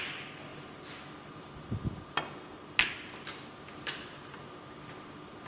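A snooker shot: the cue strikes the cue ball, then a series of sharp clicks as snooker balls hit each other and the cushions, the loudest about two and a half seconds in and lighter ones following over the next second. A short soft hiss comes right at the start.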